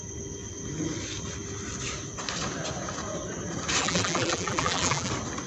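Thuds and scuffs of barefoot pencak silat fighters stepping, kicking and striking on foam floor mats, with a quick flurry of knocks about three and a half to five seconds in, over low background noise.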